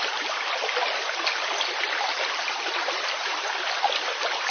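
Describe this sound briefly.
Forest stream flowing: a steady, light rush of running water that does not change.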